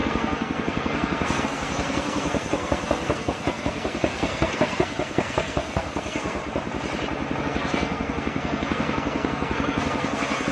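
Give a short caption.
Engine-driven circular saw machine running steadily with a fast, even engine pulse.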